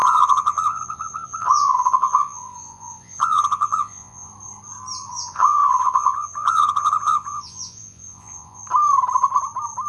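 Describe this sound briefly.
Zebra dove (local perkutut) singing: a run of short coo phrases made of quick pulses, one after another with brief pauses between them.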